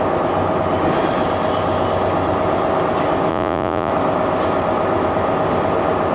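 First Great Western High Speed Train standing at the platform, its Class 43 diesel power car idling with a steady drone and a constant whine. A high hiss comes in about a second in.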